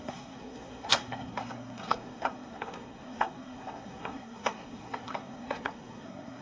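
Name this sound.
screwdriver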